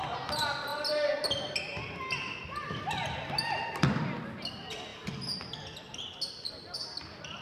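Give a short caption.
A basketball game on a hardwood gym floor: sneakers squeak, the ball is dribbled, and the spectators' voices swell in the hall.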